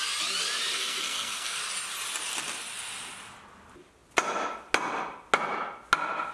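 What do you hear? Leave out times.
Corded electric drill running on screws in a wooden frame.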